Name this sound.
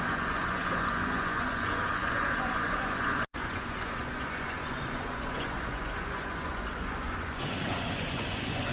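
street ambience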